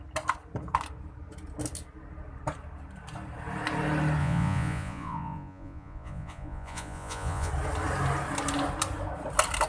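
Clicks and knocks of the plastic parts of a Rexus gaming headset being handled and snapped together during reassembly. A rushing noise swells up twice in between.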